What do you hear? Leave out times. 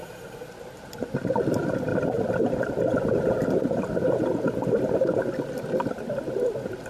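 Scuba diver's exhaled air bubbling out of the regulator underwater.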